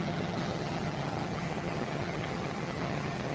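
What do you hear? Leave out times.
Ocean surf breaking and washing up over a beach of rounded stones: a steady rush of waves.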